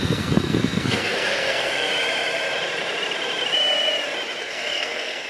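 FLEX cordless hammer drill boring a 1.5-inch spade bit into a wooden beam. The motor's whine drops in pitch about a second in as the bit bites, then it labours steadily under heavy load with a wavering whine until it cuts off abruptly.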